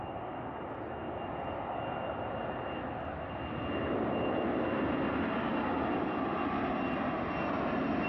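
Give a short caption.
Boeing 747-48EF freighter's four jet engines at climb power after takeoff, passing overhead.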